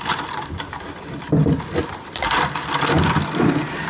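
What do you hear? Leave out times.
Green willow rods rustling, clicking and tapping against each other as they are woven by hand around willow uprights: a run of irregular light taps and scrapes.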